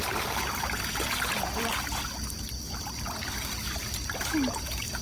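Shallow river water splashing and trickling as a fine-mesh net on bamboo poles is swept and lifted through it by people wading.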